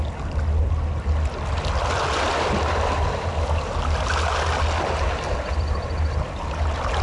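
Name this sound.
waves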